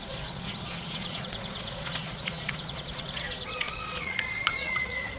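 Birds chirping and calling, many short high chirps with a longer held call in the second half, over a low steady hum and a few light clicks.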